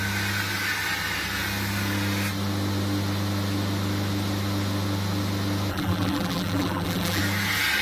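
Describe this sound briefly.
Belt grinder motor running with a steady hum while its abrasive belt grinds the edge bevel of a steel sabre blade, throwing sparks. A hissing rasp of steel on the belt comes and goes as the blade is pressed on.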